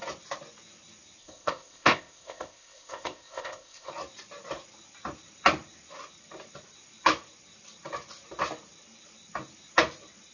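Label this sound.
bamboo tube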